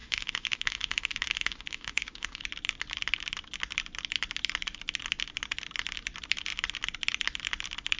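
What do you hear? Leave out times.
Typing on a mechanical keyboard with lubed Cherry MX Hyperglide Black linear switches, CRP keycaps and an aluminium half plate with foam dampening.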